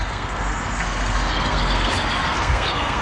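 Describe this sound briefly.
Outdoor background noise, a steady hiss with a low rumble, with a few faint bird chirps.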